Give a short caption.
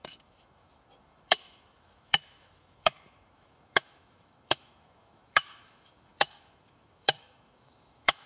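A baseball bat and a long wooden stick struck together over and over.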